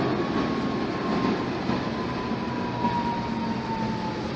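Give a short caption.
Tatra T3 tram running, heard from inside the car: steady rolling noise and low electrical hum.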